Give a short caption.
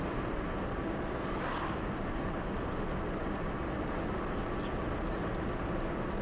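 Steady road and engine noise of a Mercedes-Benz car driving at speed, heard from inside the car, with the brief whoosh of oncoming cars passing several times.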